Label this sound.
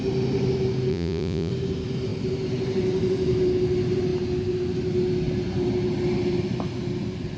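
jet engine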